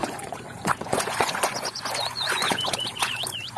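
Muddy water sloshing and splashing in a plastic basin as a plastic toy bus is dunked and rubbed by hand, with small knocks of plastic. Midway through, a bird gives a quick run of swooping whistles.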